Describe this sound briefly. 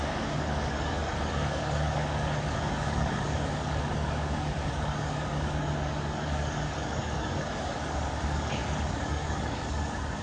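V/Line VLocity diesel railcar set running slowly past: a steady low engine drone with rumble from the wheels on the track.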